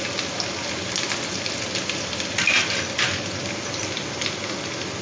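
Sliced onions sizzling and crackling in hot mustard oil in a small kadhai, with one louder click about halfway through.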